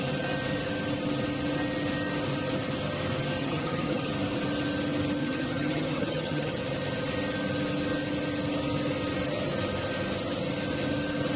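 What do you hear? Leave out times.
Automatic PVC pipe threading machine running steadily as the plastic pipe spins under a coolant spray: a continuous mechanical hum and hiss with a few held tones.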